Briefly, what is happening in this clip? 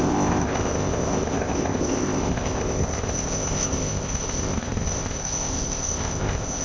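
Indian Navy helicopter hovering low, rotor and turbine running steadily, with a thin, high, steady whine over the rotor noise.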